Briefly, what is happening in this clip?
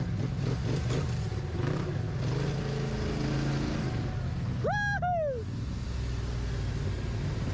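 Polaris ATV engine running steadily under way.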